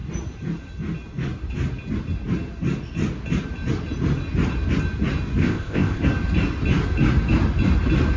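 Freight cars rolling past on jointed track: the wheels click rhythmically over the rail joints over a low rumble, getting louder, with a hiss of steam underneath.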